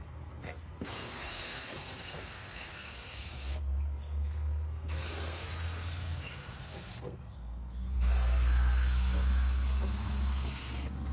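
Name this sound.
hose spray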